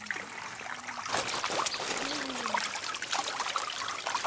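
Shallow water splashing and trickling as hands scoop fish in a pond, getting busier with quick splashes about a second in.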